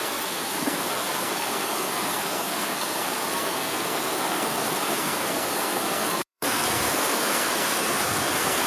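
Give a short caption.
Heavy rain falling steadily, an even hiss of rain.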